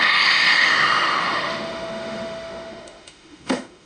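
A loud breathy hiss that swells, peaks just after the start and fades away over about two and a half seconds, over a faint steady hum. A single sharp click near the end.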